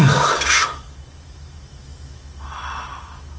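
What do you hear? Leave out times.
A person sighing: two breathy exhales, and two short voiced sighs or groans falling in pitch.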